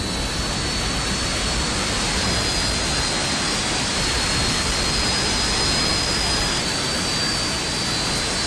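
Jet suit's arm-mounted small jet turbines running steadily at hover power: a loud even roar with a high whine held on top.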